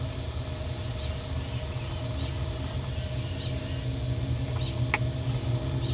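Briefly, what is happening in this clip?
Insects calling.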